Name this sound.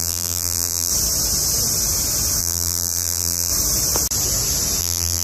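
cicada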